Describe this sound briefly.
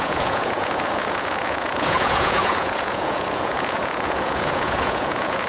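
Coach bus running at speed, heard from inside: a steady engine drone with tyre and road noise.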